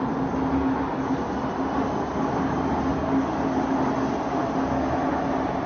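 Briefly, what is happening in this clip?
Kawasaki C151 electric train running, heard from inside the car: a steady rumble of wheels and running gear under a humming motor tone, with a fainter higher tone slowly rising in pitch.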